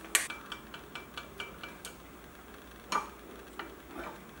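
A wooden spatula stirring beaten eggs in a glass bowl, knocking against the glass. There is one sharp knock near the start, then a quick run of light, slightly ringing taps, about five a second, and a few more scattered knocks.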